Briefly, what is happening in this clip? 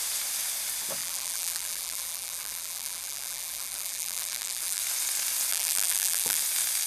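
Elk steak sizzling in hot fat in an enamelled frying pan, searing on its edge.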